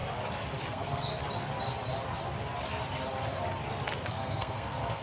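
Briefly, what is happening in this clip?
A small bird chirping in quick runs of short high notes, a few runs of about eight notes each, over a steady low outdoor rumble, with a few faint sharp clicks.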